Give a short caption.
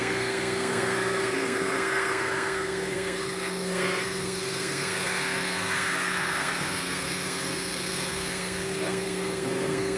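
A motor running steadily with a constant, unchanging hum.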